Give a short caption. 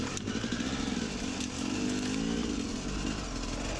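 Sherco enduro motorcycle engine revving up and down in short repeated bursts as it is ridden slowly over rocks and through brush.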